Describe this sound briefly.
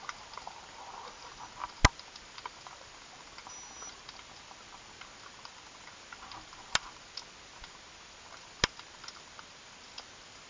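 Underwater ambience through an action camera's waterproof housing: a steady hiss full of small crackling clicks.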